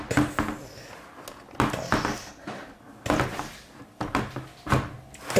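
Hulk and Hulkbuster toy figures knocking against each other and on a tabletop while being made to fight: a series of irregular hard knocks and thuds.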